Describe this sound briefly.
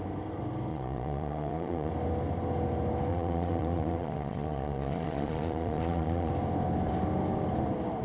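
Caterpillar C9 ACERT diesel and ZF Ecomat automatic transmission of a Neoplan AN459 articulated bus, heard from on board as it pulls away.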